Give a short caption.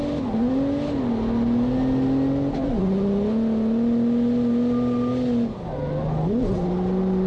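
Mercedes OM648 3.2-litre turbodiesel straight-six in a W203 drift car revving hard, first heard from inside the cabin with a heavy rumble, holding revs between sudden drops at the gear changes.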